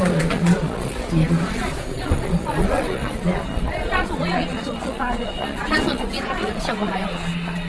Fu You Lu, Huangpu District - Market Building
walking in the Market Building, Binaural recording, Zoom H6+ Soundman OKM II